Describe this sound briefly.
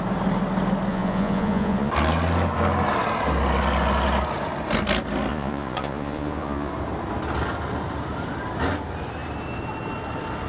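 Heavy off-road trial truck's diesel engine running under load as it climbs through mud and over dirt mounds. The engine sound changes abruptly several times.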